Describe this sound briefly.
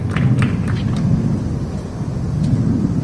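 Scattered applause from spectators at an outdoor tennis court after a point, over a steady low rumble and the murmur of voices.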